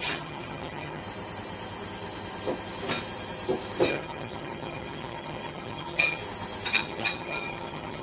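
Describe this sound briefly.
A steady mechanical hum with a thin, constant high whine, broken by a dozen or so scattered light knocks and clicks.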